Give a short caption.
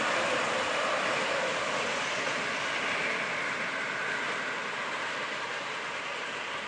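Miniature ride-on steam train pulling passenger cars, approaching, passing and moving away as it runs on its rails.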